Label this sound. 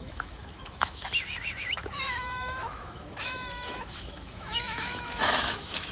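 cat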